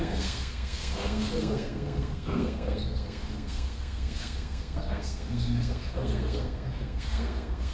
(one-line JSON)
{"title": "Kronshagen, Eckernfoerder Strasse, Snack-bar - Snack-bar, Saturday evening", "date": "2017-07-08 20:30:00", "description": "Snack-bar on a Saturday evening, people coming and going, ordering, cooking, paying, people talking, some traffic from outside.\nBinaural recording, Soundman OKM II Klassik microphone with A3-XLR adapter, Zoom F4 recorder.", "latitude": "54.34", "longitude": "10.10", "altitude": "18", "timezone": "Europe/Berlin"}